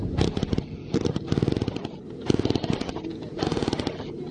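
Hand scrub brushes rasping across an elephant's wrinkled hide in repeated strokes, roughly one burst of scrubbing a second.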